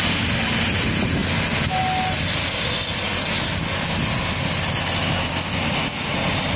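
Taiwan Railways Tze-Chiang diesel multiple unit rolling slowly into the station, its diesel engines running with a steady low hum under the rumble of the wheels, with a couple of brief faint wheel squeals near the end.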